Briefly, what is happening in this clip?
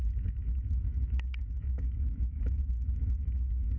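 Steady, loud wind rumble on the microphone of a camera moving at riding speed along a towpath, with scattered light clicks and rattles.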